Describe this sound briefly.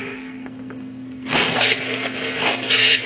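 Toy remote-control El Toro Loco monster truck running with a steady motor hum as it drives onto a plastic ramp.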